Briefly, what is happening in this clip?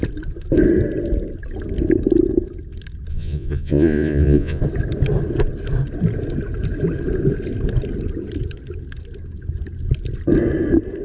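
Muffled underwater sound picked up by a submerged camera: a low, rumbling wash of moving water that swells and eases, with faint steady high tones above it.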